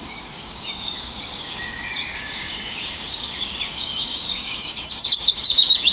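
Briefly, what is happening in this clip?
Small songbirds chirping and singing with short high whistles and chirps.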